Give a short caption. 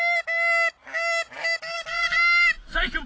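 Goose honks.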